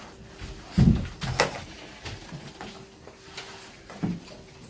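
A few dull knocks and thumps from puppet props being handled on a dark stage, the loudest about a second in and another near the end, with a faint steady hum in between.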